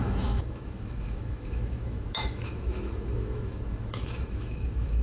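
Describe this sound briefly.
A metal spoon clinking against a ceramic plate.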